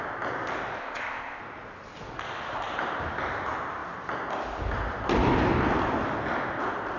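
Table tennis ball clicking back and forth off the paddles and table in a rally, with a louder thud just past halfway.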